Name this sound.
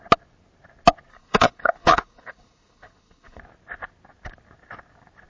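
knocks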